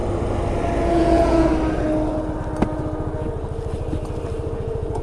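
Motorcycle running at riding speed, a steady low rumble of engine and wind. An oncoming vehicle swells past about a second in.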